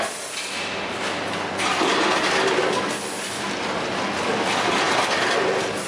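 Automatic date-packing machinery running: the steady clatter and hiss of a multihead weigher feeding a rotary pouch packing machine, rising and falling in level every second or so.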